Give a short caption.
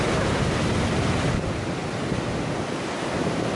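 Big ocean surf breaking and washing in, a steady rushing noise with wind buffeting the microphone.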